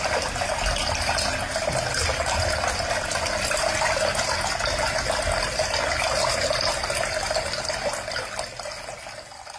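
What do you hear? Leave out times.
Small cement tiered tabletop fountain running: several thin streams falling from spouts into stone bowls and a pebble basin, trickling and splashing steadily.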